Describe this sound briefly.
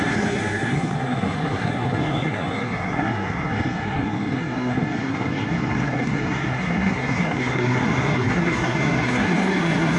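Military helicopters flying over in formation.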